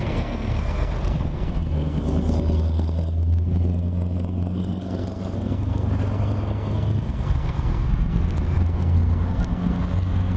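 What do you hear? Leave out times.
Scania R500 16-litre V8 diesel truck approaching and driving past.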